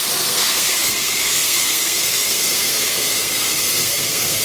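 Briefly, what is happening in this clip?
Traction elevator car travelling in its shaft: a steady rushing hiss of ride and air noise.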